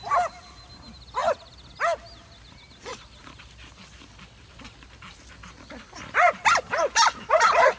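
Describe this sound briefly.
Cattle-dog barking while working a bunch of cattle.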